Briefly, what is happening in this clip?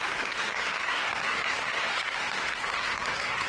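Large audience applauding steadily.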